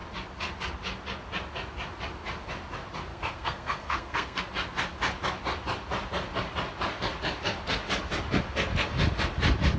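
Steam locomotive exhaust beats, sharp rapid chuffs at about four or five a second, growing louder as the engine comes closer. A low rumble from the train builds near the end.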